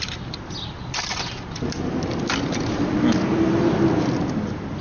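Circuit boards being handled and pulled off a flatscreen TV's aluminium back panel: a few sharp clacks and clinks of board and metal, the strongest about a second in. A low steady hum runs through the middle.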